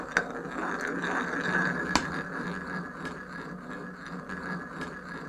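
Two small balls rolling round and round inside a wooden bowl, a steady rolling rumble with a few sharp clicks, the loudest about two seconds in. The rumble slowly gets quieter.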